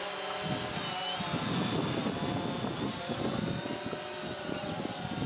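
CX-20 quadcopter flying overhead, its motors and propellers giving a steady whine whose pitch wavers slightly as it holds position in the wind. From about a second in until near the end, loud rumbling gusts of wind on the microphone lie over it.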